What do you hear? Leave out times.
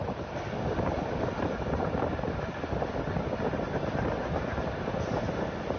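ER2 electric multiple unit rolling past close at a station platform, a steady loud rumble of wheels on rails.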